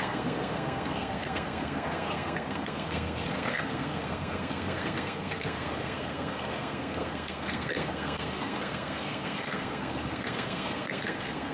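Knife working a barramundi on a plastic board: faint scraping and handling with a few sharp clicks, the loudest about seven and a half seconds in, over a steady background hiss.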